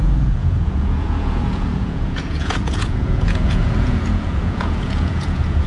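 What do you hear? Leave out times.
The last items being taken out of a hard-disk retail box: scattered crackles and clicks of cardboard and plastic packaging being handled. A steady low rumble runs underneath.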